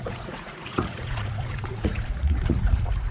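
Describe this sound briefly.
Wind buffeting the microphone on choppy water, a fluctuating low rumble with light water slapping and scattered small knocks and clicks.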